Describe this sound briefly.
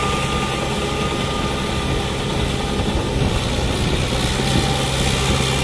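Swaraj 843 XM tractor's diesel engine running steadily under load as it drives a rotavator through flooded paddy mud, with a steady whine over the drone.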